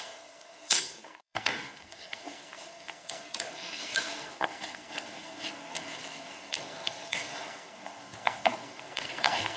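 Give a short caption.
Handling and taking apart a pneumatic nailer: scattered clicks, taps and knocks of metal and plastic parts, with rubbing and scraping as the cap screws are turned out with an Allen key and the top cap is worked loose. A faint steady hum sits underneath.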